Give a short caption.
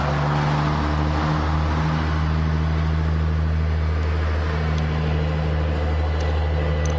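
Departing train of an ex-NS DE1 diesel-electric railcar and Mat '24 'Blokkendoos' carriages: the diesel engine runs with a steady low hum while the wheels rush past on the rails.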